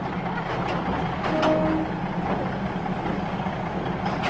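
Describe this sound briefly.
State Railway of Thailand diesel train running over a riveted steel bridge, heard from an open carriage window: a steady rumble with occasional clicks and knocks from the wheels and rails.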